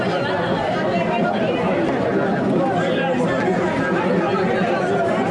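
Crowd chatter: many people talking at once in a steady babble of voices.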